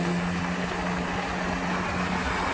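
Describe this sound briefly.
Car driving at speed, heard from a moving car: steady rumbling road and wind noise with an engine drone.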